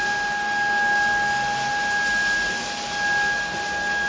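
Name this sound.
vacuum cleaner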